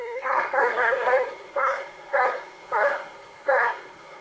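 Dog barking: a quick run of high barks about half a second in, then four single barks at even intervals of about two-thirds of a second.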